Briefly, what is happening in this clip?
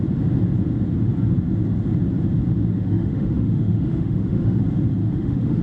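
Steady cabin drone of a Boeing 737-700 descending toward landing: its CFM56-7B turbofan engines and the airflow over the fuselage, heard from a window seat over the wing.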